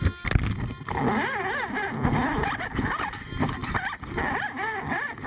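Axial AX10 radio-controlled rock crawler's electric motor and gearbox whining, the pitch wavering up and down as the throttle is worked, with knocks of the tyres and chassis against rock, heard from a camera on the frame.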